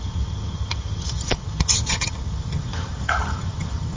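Handling noise on a cheap action camera's built-in microphone as it is carried: a low rumble with rubbing, a sharp click about one and a half seconds in and a few lighter clicks just after.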